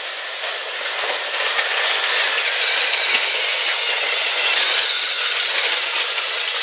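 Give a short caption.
Battery-powered toy train's motor and gears whirring steadily as it runs along plastic track, with scattered small clicks.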